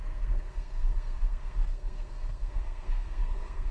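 Wind buffeting the microphone of a GoPro on a moving bicycle: a low rumble that keeps rising and falling.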